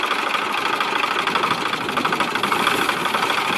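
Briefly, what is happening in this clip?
Diesel engine of a CHAMP YTO454 farm tractor running steadily with a fast, even firing beat.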